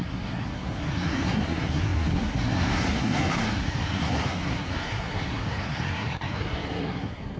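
Boeing 737 airliner's jet engines rushing during the landing roll, swelling to a peak about halfway through and then easing off, with wind buffeting the microphone throughout.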